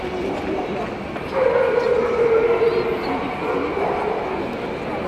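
A dog vocalizing over the steady chatter of a crowd, with one long held call starting about one and a half seconds in and lasting about a second and a half.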